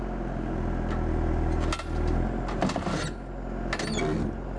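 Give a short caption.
Heavy equipment engine running steadily, with several short knocks and creaks from the loader boom's attachment pressing against a metal-sided shack.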